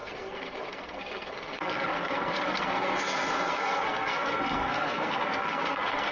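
Rod-blank machine running steadily, turning carbon-fibre rod blanks between its rollers with a mechanical whir that gets louder about one and a half seconds in.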